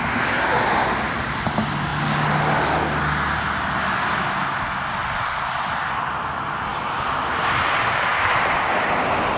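Road traffic going past, a steady noise that swells and fades a few times with a faint low engine hum underneath.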